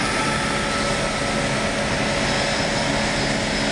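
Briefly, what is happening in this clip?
Circular saw on a log-sawing machine running steadily while logs on a sliding carriage are fed past the blade.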